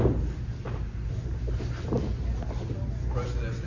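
Brief, scattered human voices, short calls and murmurs, heard about three times over a steady low hum.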